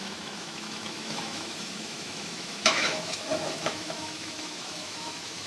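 Bread kababs sizzling in ghee in a pan on a low flame, a steady faint frying hiss. About two and a half seconds in, a utensil knocks sharply against the pan, followed by a couple of lighter knocks, as the fried kababs are lifted out.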